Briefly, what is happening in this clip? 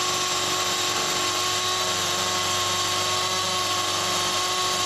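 Milwaukee M12 Fuel 2504 hammer drill boring a half-inch hole into a concrete block at speed two, running steadily under load with a constant whine.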